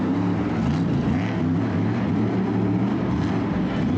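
Monster truck engine running loud under heavy throttle, its pitch rising and falling as the driver works the throttle.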